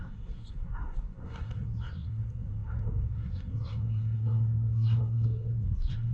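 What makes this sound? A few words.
bird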